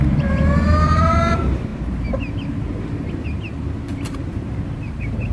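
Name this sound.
chicken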